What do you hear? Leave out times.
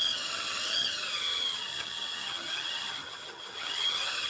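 Half-inch electric drill driving a worm-drive winch, whining as it hoists a sheet of plywood up a ladder lift.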